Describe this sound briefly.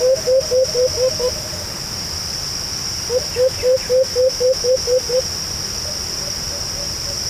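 White-eared brown dove (alimokon) calling.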